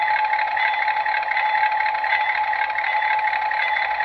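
Lionel Custom Series 2398 model diesel locomotive's onboard sound system playing its bell effect, ringing steadily, with the locomotive's hot-rod-style engine sound idling underneath.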